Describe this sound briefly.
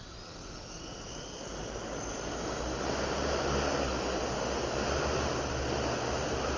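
Large octocopter's eight T-motor U8II brushless motors with 28-inch carbon-fibre propellers spinning up with a rising whine when armed.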